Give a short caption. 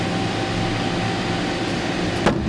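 Steady machine-shop running noise with a faint steady tone under it, overlaid with sharp metallic clicks and knocks of aluminium fixture blocks being handled and worked by hand.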